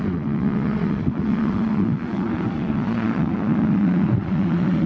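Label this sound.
diesel locomotive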